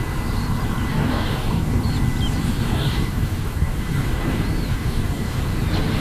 Standing at the pole of the wind energy mill. A motor plane flying across the sky, birds chirping and the movement sound of the mills wings.
Heiderscheid, Windkraftwerk
Am Mast eines Windkraftwerkes. Ein Motorflugzeug fliegt am Himmel, Vögel zwitschern und das Geräusch der sich bewegenden Windrotoren.
Project - Klangraum Our - topographic field recordings, sound objects and social ambiences
Luxembourg, 8 August 2011, 19:03